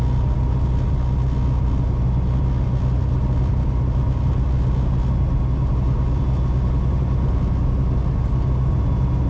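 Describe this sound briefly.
Kenworth semi truck's diesel engine running steadily on the highway: a constant low drone with road noise and a faint steady whine, with no change in engine speed.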